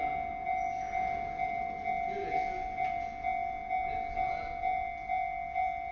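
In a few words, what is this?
crossing bell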